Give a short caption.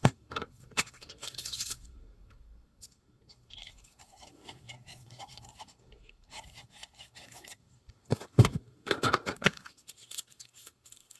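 Hands unwrapping small packaged items: paper and plastic packaging crinkling and tearing in bursts between quiet gaps, with scattered clicks and three loud sharp snaps.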